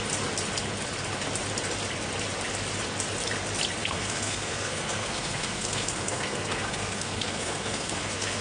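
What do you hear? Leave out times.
Steady rain falling on leaves and wet steps.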